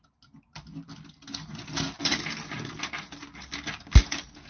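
Split-ring pliers and a treble hook being worked onto a lure's split ring: a dense run of small metallic clicks and scraping that starts about a second in, with one dull knock near the end.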